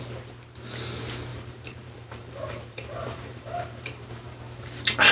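A person chewing a mouthful of pancit canton instant noodles with his mouth closed: soft wet chewing and small mouth clicks, with a short louder noise near the end.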